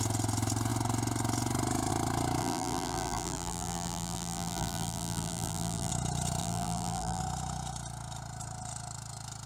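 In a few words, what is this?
ATV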